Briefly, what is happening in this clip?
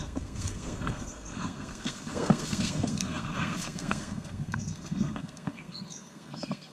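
Irregular rustling, scuffing and knocks from an angler moving about on a creek bank while handling a spinning rod, picked up close on a chest-mounted camera.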